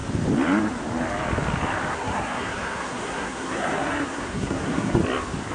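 Airbus A320-232's IAE V2500 jet engines running as the airliner rolls out along the runway just after touchdown: a steady, rushing jet noise with a swell about half a second in.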